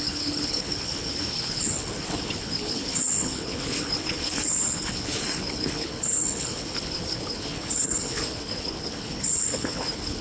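Night insects, crickets, keep up a steady high trill, with a higher short chirp repeating about every one and a half seconds. A few faint clicks sound over them.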